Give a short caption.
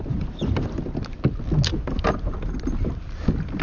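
Small waves lapping and slapping against a kayak's hull, with wind on the microphone and scattered light clicks and knocks throughout.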